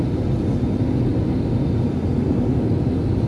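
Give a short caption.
Steady low rumble of a jet airliner's engines and rushing air, heard inside the cabin on the approach to landing, with a faint steady whine above it.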